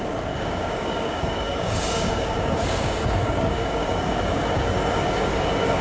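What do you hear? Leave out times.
Class 66 diesel freight locomotive approaching and passing under power with an intermodal container train.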